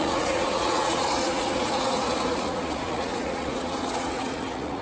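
NASCAR Xfinity Series stock cars' V8 engines running at speed around the track: a loud, steady drone of several engines.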